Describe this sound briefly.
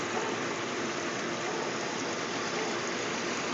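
Filtered water pouring from a PVC return pipe into a koi pond, a steady splashing rush.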